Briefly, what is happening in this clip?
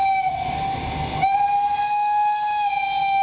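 Ships' steam whistles blowing long, overlapping blasts at different pitches.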